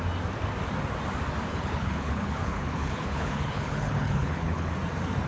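Steady road traffic noise from a busy city street, with a low engine hum that swells and fades as vehicles pass.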